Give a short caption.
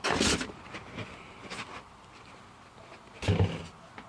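Scattered rustles and soft knocks of packaging being handled: plastic-wrapped parts and a foam insert moved in and lifted out of a cardboard box.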